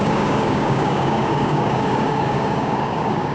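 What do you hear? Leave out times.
Electric street tram running on rail: steady rumble of wheels on track with a thin high wheel squeal.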